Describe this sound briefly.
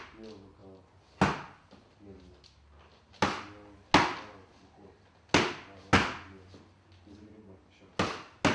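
Boxing gloves punching leather focus mitts: about twenty sharp smacks, mostly in pairs with some quick runs of three or four, each ringing briefly in the hall.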